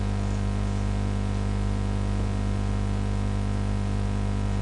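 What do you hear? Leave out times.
Steady low electrical mains hum with its overtones, carried in the recording.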